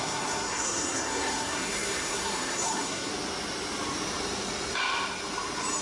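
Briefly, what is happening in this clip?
Four-head CNC nesting router machining a wood panel.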